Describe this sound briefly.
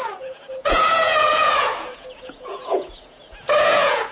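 Asian elephants calling.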